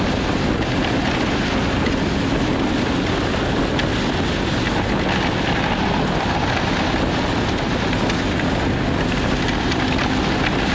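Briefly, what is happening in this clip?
Snowmobile engine running under way over a constant rushing noise.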